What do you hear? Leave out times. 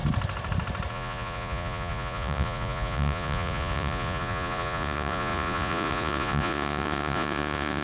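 Captain mini tractor's engine running steadily.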